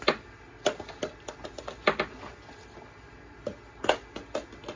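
Two ping-pong balls bouncing on a hardwood floor: a string of sharp clicks, the bounces coming faster and faster as each ball settles, in runs about a second in and again near the end.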